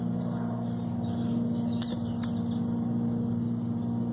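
A steady low hum, made of a few held pitches, from an unseen machine, with faint bird chirps and a light click about two seconds in.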